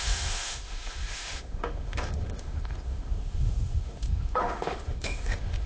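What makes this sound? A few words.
sizzling oil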